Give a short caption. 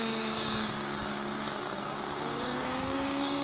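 Radio-controlled model hovercraft's motor and fan running at a steady high pitch.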